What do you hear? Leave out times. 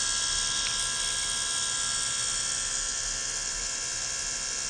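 Small electric liquid-circulation pump running steadily, circulating water through an ultrasonic tank, with a hum made of several steady high tones.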